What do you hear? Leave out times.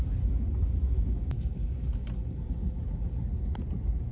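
Amtrak Acela train running, heard from aboard as a steady low rumble.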